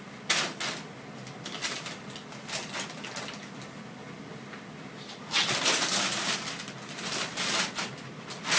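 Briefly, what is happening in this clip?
Thin plastic carrier bag rustling and crinkling in irregular bursts as a cat paws at and pushes its head into it.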